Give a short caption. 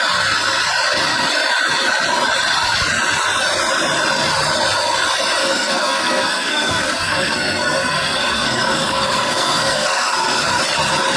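Bench-mounted electric motor spinning a long spindle with a small carving bit, grinding onyx marble as the sculpture is pressed against it: a steady whirring and grinding hiss that runs without a break.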